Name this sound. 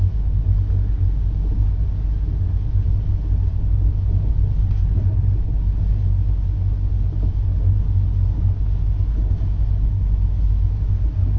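train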